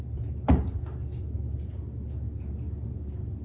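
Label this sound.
room tone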